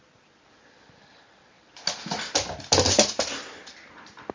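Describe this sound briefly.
A young Labrador's paws and claws clattering and thumping on a wooden floor as it dashes about with a plush toy.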